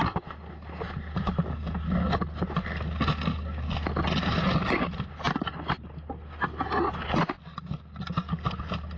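Armoured melee heard close on a fighter's chest: steel plate and weapons clattering, repeated sharp knocks of blows on shields and armour, and metal scraping on metal, over a steady low rumble.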